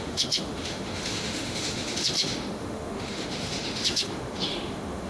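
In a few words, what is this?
filling machine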